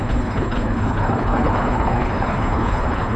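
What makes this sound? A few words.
bicycle bell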